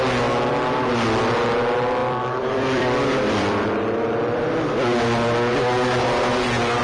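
Several racing motorcycle engines at full throttle, their notes overlapping. The pitch climbs and drops back again and again as the riders accelerate and shift up, and one bike sweeps close past about five seconds in.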